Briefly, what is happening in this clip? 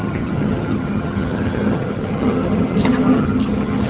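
A steady low mechanical hum, like a motor running.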